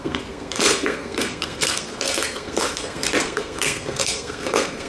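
Homemade black slime squeezed and kneaded in the hands, squishing in short sticky strokes about three to four times a second, soft and without crunch.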